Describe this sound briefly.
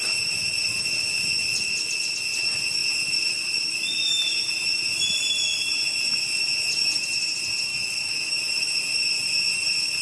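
Steady, high-pitched drone of insects, unbroken throughout.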